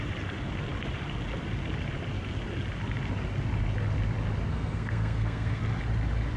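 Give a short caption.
Outdoor ambience.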